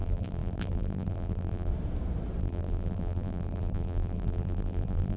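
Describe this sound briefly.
Steady cabin noise of an Embraer E-190 airliner in flight on approach: the drone of its twin turbofan engines and rushing airflow, heavy in the deep rumble.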